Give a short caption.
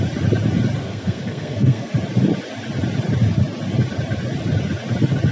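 A wooden spatula stirring lentils, dried red chillies and curry leaves as they dry-roast in a nonstick pan. An uneven low rumble swells and fades over a steady hiss.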